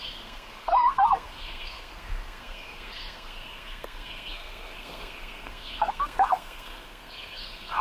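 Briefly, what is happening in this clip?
Eastern wild turkey gobbler gobbling over and over.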